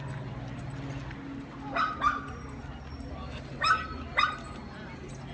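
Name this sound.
dog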